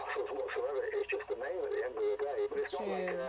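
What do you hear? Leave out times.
Continuous speech: a person talking through a thin, narrow-band, telephone-like line.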